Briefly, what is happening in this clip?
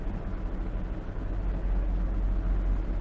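Steady low electrical mains hum over room noise.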